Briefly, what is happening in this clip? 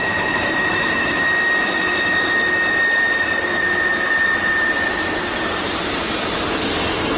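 HO-scale diesel-hauled coal train running over a bridge, with steady high-pitched squealing tones over a continuous rumble.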